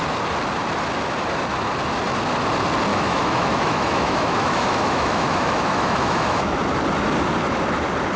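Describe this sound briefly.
Steady rush of white water: a waterfall and its torrent in full flow, pouring over granite rock.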